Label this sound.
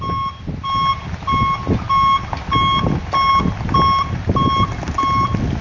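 reversing alarm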